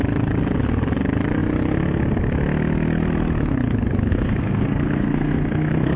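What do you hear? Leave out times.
Honda TRX700XX ATV's single-cylinder engine running on a trail, revving up and down as the throttle is worked.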